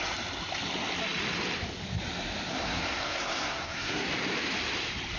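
Small waves washing up onto a sandy beach and drawing back, the hiss swelling near the start and again about two-thirds of the way through, with a low rumble of wind on the microphone.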